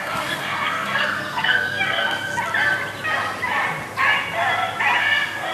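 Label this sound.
hounds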